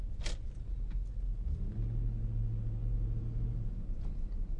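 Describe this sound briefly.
Car in motion heard from inside the cabin: steady low road and engine rumble.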